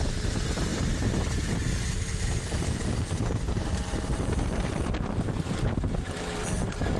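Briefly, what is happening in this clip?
Riga-13 moped's small two-stroke engine running while under way, mixed with heavy wind noise on the microphone.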